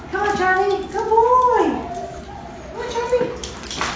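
A dog whining and yipping in excitement, mixed with a person's excited, high-pitched calls, in two rising-and-falling stretches.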